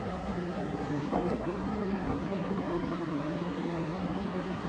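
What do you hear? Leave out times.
Steady low mechanical hum, with a few light clinks of glass and cutlery against a wooden board.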